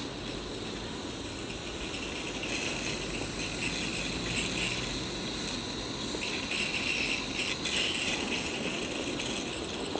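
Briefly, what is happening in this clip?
16mm-scale model Hunslet locomotives pushing a snow plough through deep snow. A hiss and a mechanical rattle swell and fade in irregular bursts as they push.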